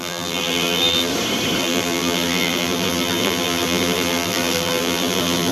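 Potato strips deep-frying in a large karahi of hot oil: a steady, dense sizzle of bubbling oil.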